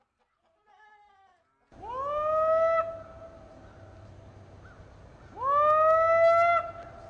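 A farmer's long whoop calls to bring cattle in for feeding: two loud calls, each sliding up in pitch and then held for about a second before breaking off, with a fainter call about half a second in.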